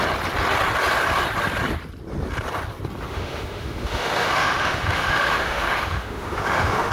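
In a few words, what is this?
skis on snow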